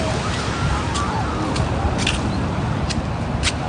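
Outdoor seaside ambience: a steady low rumble with a few sharp clicks scattered through it and faint wavering sounds in the background.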